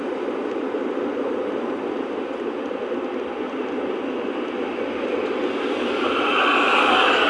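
Road and engine noise heard inside a car cruising on a motorway: a steady rushing hum that swells louder and brighter for a second or so near the end.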